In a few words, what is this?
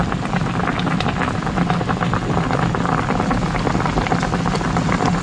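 boiling pot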